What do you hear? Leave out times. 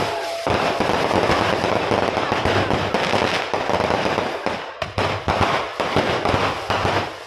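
Fireworks going off in rapid succession: a dense, continuous crackle of many pops and bangs with only brief lulls.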